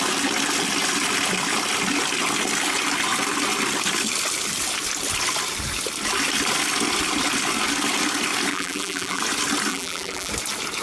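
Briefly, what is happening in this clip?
Water running steadily from an outdoor standpipe tap over clothes being hand-washed, splashing into a plastic bucket and concrete basin below.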